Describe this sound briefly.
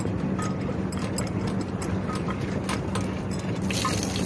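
Light, irregular clicks and taps of a chrome pop-up waste fitting being handled against a ceramic basin's drain hole, over a steady low hum.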